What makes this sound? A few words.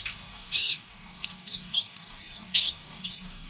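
sunbird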